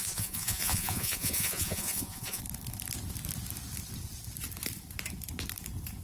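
Wood campfire crackling: scattered, irregular sharp snaps over a low rumble.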